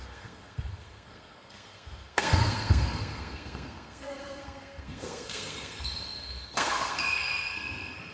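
Badminton rally on a wooden indoor court: two sharp racket strikes on the shuttlecock, about two and a half seconds in and again about six and a half seconds in, with footfalls thudding on the floor and the hits echoing in the hall.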